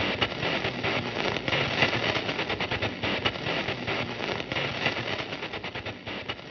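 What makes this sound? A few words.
crackling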